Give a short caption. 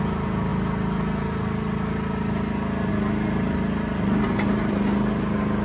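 Gasoline Briggs & Stratton engine of an AGT Industrial QH-12 mini excavator running steadily while its hydraulic controls are worked. The engine note grows stronger for several stretches as the machine is operated.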